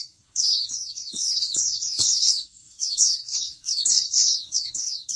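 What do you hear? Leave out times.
A flock of caged white-eyes (pleci) chirping together.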